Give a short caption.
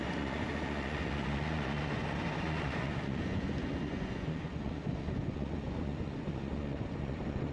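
1965 Bentley S3's V8 engine under way while driving.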